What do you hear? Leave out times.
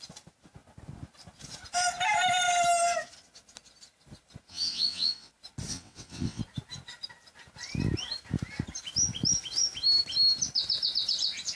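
Many small birds chirping.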